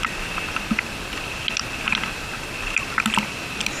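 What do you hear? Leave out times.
Small lake waves lapping and slapping against a camera housing floating at the water surface: irregular light clicks and knocks over a faint steady high whine.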